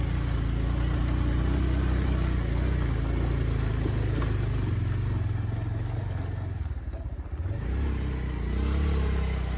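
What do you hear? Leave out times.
Diesel engine of a backhoe loader running with a steady low rumble.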